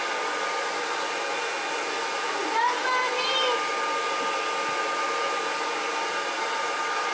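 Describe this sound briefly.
Handheld hair dryer running steadily.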